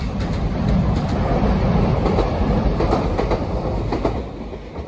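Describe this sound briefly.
Meitetsu electric train running on the rails, its wheels clattering over the track in a steady rumble that swells and fades several times.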